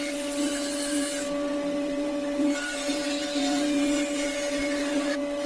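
Bandsaw running with a steady motor hum while its blade cuts a curve in a scrap pine board, fitted with a blade the woodworker calls the wrong one for this cut. The cutting hiss comes and goes, easing off twice as the wood is steered.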